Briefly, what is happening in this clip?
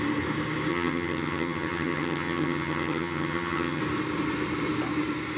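Oster countertop blender motor running steadily at speed, blending a liquid flan mixture of eggs and evaporated and condensed milk.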